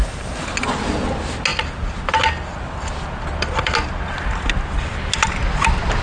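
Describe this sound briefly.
Scattered metallic clicks and clinks as a 4-inch Storz hose coupling is handled and twisted to lock onto the fire hydrant's outlet, over a low steady rumble.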